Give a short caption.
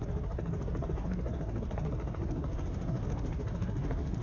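Helicopter engine and rotor noise heard inside the cabin in flight: a loud, steady drone with a strong unchanging hum.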